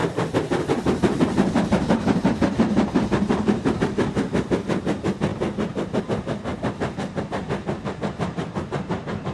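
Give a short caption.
BR Standard Class 4 tank steam locomotive hauling a train, its exhaust beating in a steady, even rhythm that swells as it draws level and passes.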